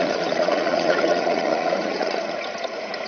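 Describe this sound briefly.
Scuba diver breathing through a regulator underwater.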